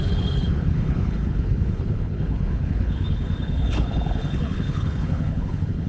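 Busy city street: a steady rumble of road traffic with people talking nearby. A thin high tone sounds for about a second and a half midway, and a sharp click comes a little after three and a half seconds in.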